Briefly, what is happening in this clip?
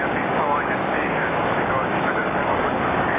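Shortwave transceiver's speaker giving steady, loud band static and hiss, with a weak, distant sideband voice barely breaking through underneath: a faint long-distance station on a band with poor, fading conditions.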